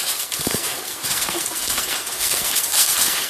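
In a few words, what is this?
footsteps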